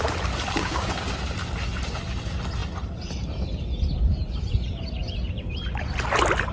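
Shallow flood-irrigation water splashing and trickling, with a sharper splash about six seconds in. Small birds chirp briefly in the middle.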